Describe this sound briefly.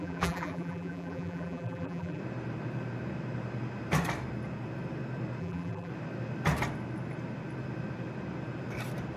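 Fly press with fullering dies striking hot steel as the dragonfly's tail is drawn out.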